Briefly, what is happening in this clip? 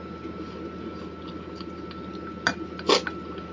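Chopsticks clicking and scraping in a stainless steel bowl while noodles are eaten, with quiet chewing.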